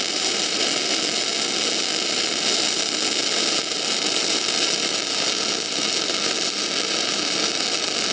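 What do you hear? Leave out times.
Gasless MIG welding arc burning Deka self-shielded flux-cored wire on steel tube.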